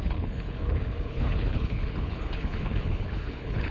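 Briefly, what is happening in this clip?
Wind buffeting the microphone of a mountain bike moving fast along a trail, with the bike clicking and rattling over bumps.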